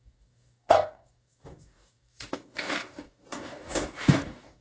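Things being moved and set down on a counter while it is cleared: a sharp knock about a second in, then a run of clatters and rustles, loudest around four seconds in.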